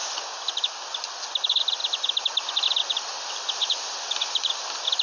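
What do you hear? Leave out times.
Small songbirds twittering: short, quick, high-pitched trills repeated in bursts with brief gaps, some louder than others.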